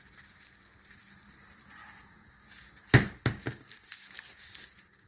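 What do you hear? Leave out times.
Plastic icing-sugar shaker pot handled and shaken over waffles.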